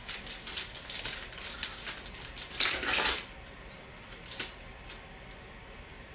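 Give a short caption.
Foil wrapper of a Panini Prizm football card pack being torn open and crinkled by hand, in scattered crackles.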